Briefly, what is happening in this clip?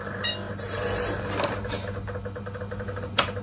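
Simulated truck diesel sound from a Beier SFR-1 sound module in a 1/14 RC truck, played through its small speaker. A few faint scattered clicks come first.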